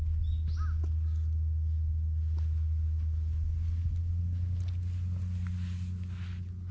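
Footsteps scuffing on a paved country road over a steady low rumble, with a single short bird call about half a second in.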